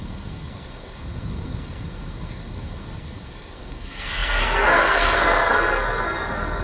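A faint low rumble, then a rush of noise that swells about four seconds in, peaks a second later and fades away.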